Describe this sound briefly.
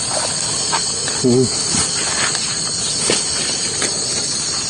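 Steady, high-pitched chorus of forest insects.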